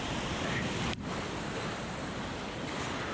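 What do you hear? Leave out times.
Breaking surf and foaming white water washing around a kayak as it is paddled out through the waves, with wind buffeting the microphone.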